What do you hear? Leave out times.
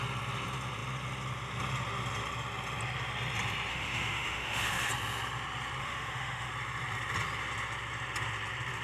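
Kubota L5018 tractor's diesel engine running steadily under load, driving a rotary tiller through grassy soil in first gear, heard from across the field.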